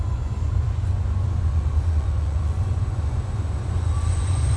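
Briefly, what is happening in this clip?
Diesel locomotive throttling up as the train departs, heard from the front vestibule of the leading carriage: a powerful, deep engine rumble with the blower that feeds air into the engine, and a thin high whine rising slowly in pitch.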